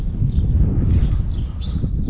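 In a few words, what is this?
footsteps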